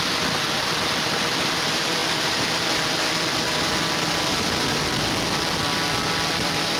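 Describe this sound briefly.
Multirotor camera drone's motors and propellers humming steadily, several pitches drifting slightly up and down over a windy hiss.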